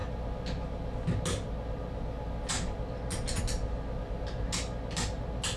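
Front-panel pushbutton switches of a Mark-8 minicomputer reproduction clicking as they are pressed to reset the running program: about eight short, sharp clicks at uneven intervals. Under them is a faint steady electrical hum.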